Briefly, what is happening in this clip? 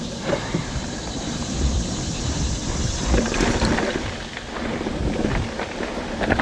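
Mountain bike riding down a dirt trail: tyres rolling over dirt and rock, with the bike rattling and knocking over bumps and wind rumbling on the bike-mounted camera's microphone.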